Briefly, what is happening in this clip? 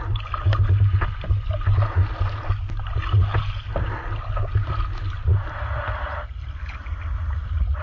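Kayak paddle strokes in calm sea water.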